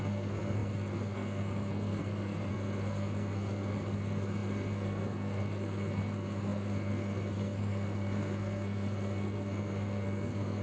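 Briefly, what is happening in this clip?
New Holland 3630 Super Plus tractor's three-cylinder diesel engine running at a steady hand-throttle setting while the tractor drives along the road. It makes an even, unchanging drone with a strong low hum.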